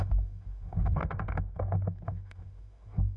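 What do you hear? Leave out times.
Water sloshing, bubbling and splashing against an underwater camera housing as a spearfisher swims up to the surface, in irregular muffled bursts over a low rumble.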